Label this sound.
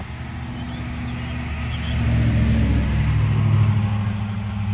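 vehicle engine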